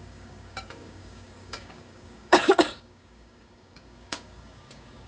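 A short loud burst of coughing about halfway through: three coughs in quick succession. A few faint clicks come before and after it.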